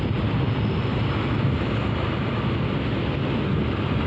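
Steady road noise from riding in traffic close behind a coach: engine and tyre noise under wind buffeting on the microphone.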